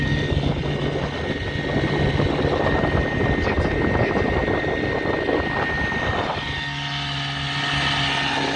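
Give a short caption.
Veterok-8 two-stroke outboard motor, fitted with a Stihl MS 660 chainsaw carburettor, running steadily at full throttle while pushing an inflatable boat.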